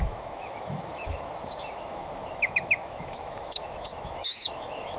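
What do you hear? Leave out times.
Small songbirds calling over a steady background noise.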